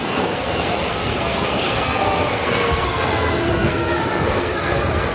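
London Underground tube train running into the platform: a steady rumble and rattle of wheels on rail, with a whine that falls slowly in pitch as the train slows.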